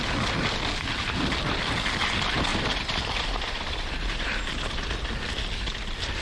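Wind buffeting the microphone in a steady low rumble, over the crunching and rattling of a mountain bike rolling fast down a loose gravel trail.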